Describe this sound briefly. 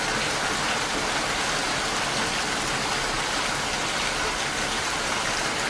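Steady rain falling, an even hiss of rain and drops that keeps up without a break.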